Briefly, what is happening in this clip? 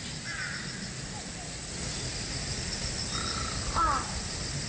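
Crows cawing in the trees.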